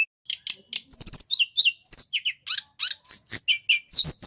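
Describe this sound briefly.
Male tledekan gunung (sulingan gunung) flycatcher singing loudly and continuously: rapid, varied clear whistles, chirps and pitch glides, mixed with sharp clicks.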